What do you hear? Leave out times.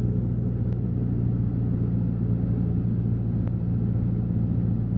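Piper Warrior's four-cylinder engine and propeller droning steadily, heard inside the cockpit at reduced power on final approach.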